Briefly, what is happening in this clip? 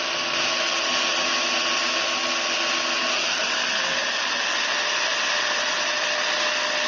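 Corded electric drill running slowly in reverse, an eighth-inch left-hand bit cutting into a broken-off bolt.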